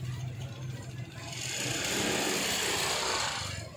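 Small motorbike engine running close by, joined about one and a half seconds in by a loud hissing rush that stops just before the end.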